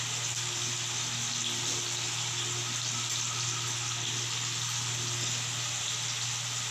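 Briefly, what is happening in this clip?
Tamarind fish curry (fish pulusu) simmering in a pot on the stove: a steady bubbling hiss with a few faint ticks, over a low steady hum.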